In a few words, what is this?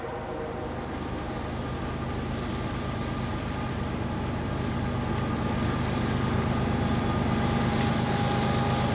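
freight train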